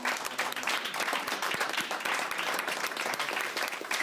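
Audience applauding: dense, steady hand clapping that thins slightly near the end.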